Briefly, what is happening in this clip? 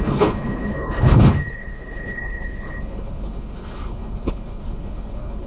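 Stockholm metro train interior: a steady electric whine from the train fades out, with a low rumble underneath.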